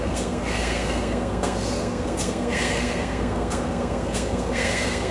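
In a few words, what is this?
breathing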